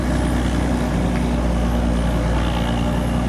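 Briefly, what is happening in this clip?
Mountain-road traffic of diesel trucks, a bus and cars passing, heavy engines running steadily, with a horn toot.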